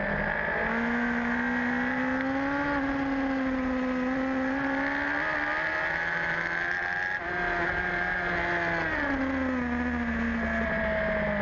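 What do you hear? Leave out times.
Racing superbike engine heard from a camera mounted on the bike, running hard at high revs. Its pitch rises and falls repeatedly as the rider works the throttle through the corners.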